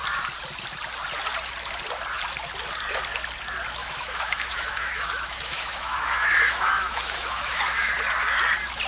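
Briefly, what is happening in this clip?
Birds calling and singing beside a trickling creek.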